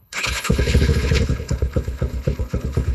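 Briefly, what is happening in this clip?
Yamaha TTR-125 dirt bike's small single-cylinder four-stroke engine starting and running with quick, even firing pulses.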